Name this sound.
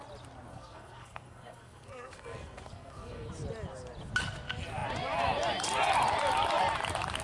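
baseball bat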